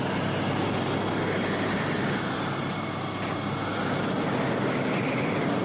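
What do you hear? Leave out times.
Strong wind driving a sandstorm.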